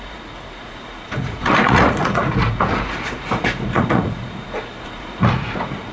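Wooden door thudding and rattling: a loud bump about two seconds in, a run of smaller knocks and scrapes after it, and another sharp thud near the end.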